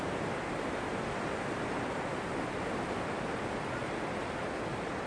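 Steady rush of ocean surf breaking on a sandy beach, with wind on the microphone.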